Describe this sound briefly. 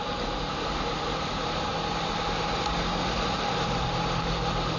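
A motor engine running, its low pitch slowly drifting down and up.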